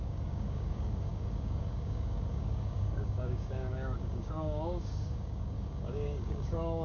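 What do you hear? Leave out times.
Semi truck's diesel engine running steadily at idle, heard from inside the cab.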